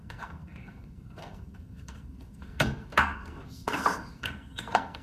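Hard plastic carrying case and soldering iron being handled: a few faint clicks, then, from about halfway, several sharp plastic knocks and clatters as the iron and its cord are lifted out of the case.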